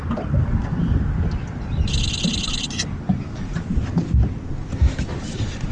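Irregular low knocks and bumps of handling in a small fishing boat, the loudest about four seconds in, with wind rumble on the microphone. A short high buzzy trill sounds about two seconds in.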